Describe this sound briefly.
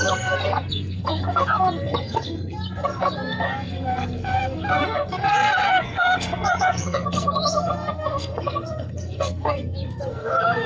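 Chickens clucking close by, with a rooster crowing a few times, over a steady low hum.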